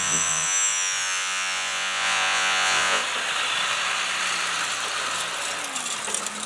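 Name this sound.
truck engine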